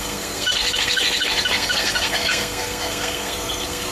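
A bird calling in a rapid run of short, high notes for about two seconds, starting just under a second in, over a steady background of insects.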